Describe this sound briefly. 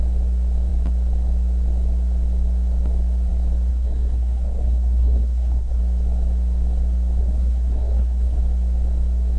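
Steady low electrical hum with a slight regular pulsing in level, with no other sound over it.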